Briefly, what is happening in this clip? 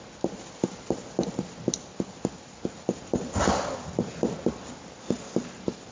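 Marker pen on a whiteboard as characters are written stroke by stroke.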